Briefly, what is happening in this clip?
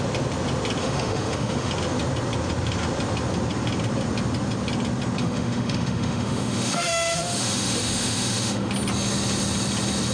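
Running noise of an electric train heard from the cab of an FS E.656 electric locomotive: a steady rumble of wheels on rail with a low electrical hum.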